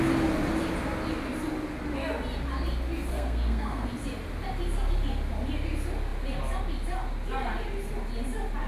Sec., Zhongshan Rd., Su’ao Township - In the restaurant
Inside the restaurant, TV news sound, Zoom H4n+ Soundman OKM II